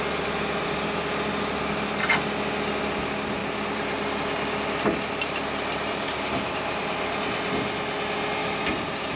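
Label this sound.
excavator engine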